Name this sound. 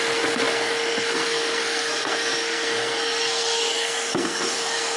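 shop vacuum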